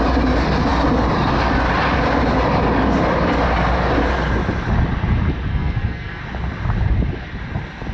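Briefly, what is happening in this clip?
Express train passing at speed.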